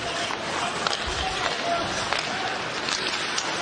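Ice hockey arena sound during live play: a steady crowd murmur with a few faint clicks of sticks and puck.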